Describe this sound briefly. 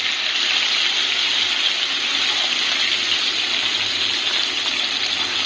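Marinated tilapia steaks frying in hot oil in a metal wok.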